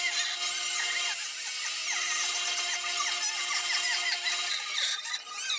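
Handheld rotary tool cutting into a clamped wood handle blank with a steady high-speed whine, which stops near the end.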